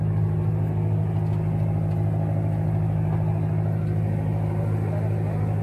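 Steady low hum of the Weesam Express ferry's diesel engines idling at the dock, heard close by at the boarding door.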